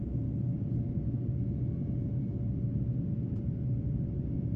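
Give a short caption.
Cabin noise of a Boeing 787-9 climbing after takeoff: the steady low roar of its GEnx-1B turbofan engines and the airflow, with faint steady whining tones above it.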